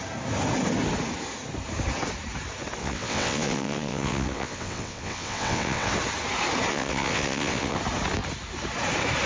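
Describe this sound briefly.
Rushing wind and rumble from a moving passenger train.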